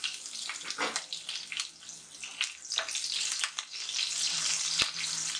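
Chopped green chillies and cumin seeds sizzling in hot oil in a steel kadhai: a dense, steady hiss full of crackles and spits as the chillies are stirred with a wooden spatula. There is one sharp knock about four and a half seconds in.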